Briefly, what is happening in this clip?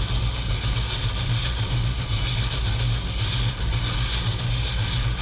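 Reading & Northern 425 steam locomotive running along the track, heard from right beside its boiler.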